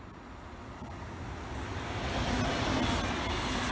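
Deutsche Bahn ICE high-speed train approaching and running past on the track. The sound of wheels on rail grows louder over the first two to three seconds, then holds steady, with a low hum underneath.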